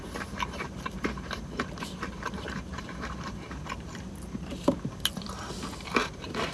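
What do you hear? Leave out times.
A person chewing a bite of breaded fried chicken tender close to the microphone: soft, irregular crunching and wet mouth clicks.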